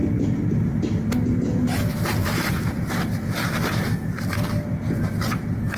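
Rustling, scraping and light clicks as an LED headlight bulb is handled and pulled out of its foam packaging insert. The clicks come thick from about one and a half seconds in, over a low steady background hum.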